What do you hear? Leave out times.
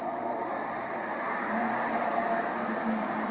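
Steady background din.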